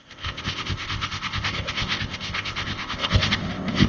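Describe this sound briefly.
Fresh ginger rubbed back and forth on a handheld metal-bladed grater.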